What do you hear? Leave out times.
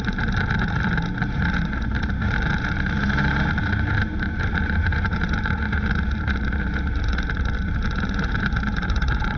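Dirt-track stock car engine running hard under racing load, heard from inside the cockpit along with the pack of cars around it. The engine note holds steady.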